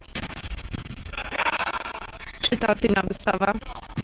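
A volleyball struck hard once, about two-thirds of the way through, followed by voices calling out during the rally.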